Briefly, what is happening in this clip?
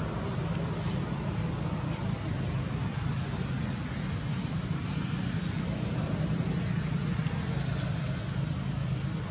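Steady outdoor background noise: a constant high-pitched hiss over a low hum, with no animal calls standing out.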